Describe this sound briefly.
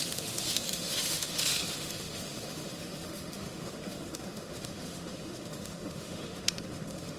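Primus OmniFuel stove burner running steadily under a frying pan, with eggs sizzling and now and then a click or scrape of the spatula against the pan.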